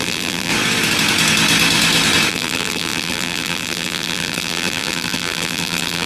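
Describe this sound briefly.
Two-stroke chainsaw running at high revs with its bar plunged into a large upright log, boring a slot.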